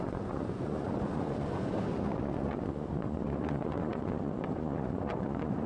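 Heavy wind buffeting the microphone of a moving vehicle, over the low, steady running noise of the vehicle, with a few light clicks scattered through.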